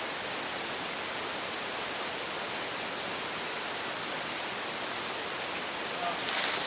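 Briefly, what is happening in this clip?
A steady, high-pitched insect trill, typical of crickets, running evenly throughout.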